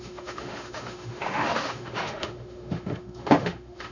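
Cardboard box and plastic wrapping handled as a laptop cooling pad is pulled out of its box: rustling and crinkling, with a few clicks and one sharp knock about three and a half seconds in. A faint steady hum runs underneath.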